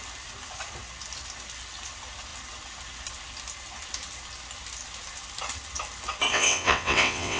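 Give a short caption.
Beef steaks and vegetables sizzling steadily on a hot grill pan.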